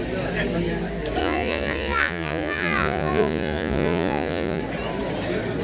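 Crowd chatter: many people talking at once in overlapping voices, with no single voice standing out.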